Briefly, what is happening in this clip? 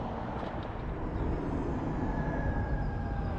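Steady low rumble of a car driving along city streets: road and engine noise.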